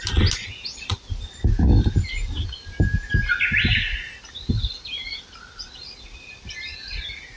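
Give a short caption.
Wild birds singing and chirping.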